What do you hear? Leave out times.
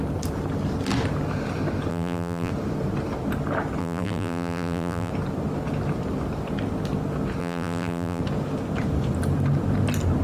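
A person chewing soft mochi rice cake, quiet mouth sounds. There are a few short clicks.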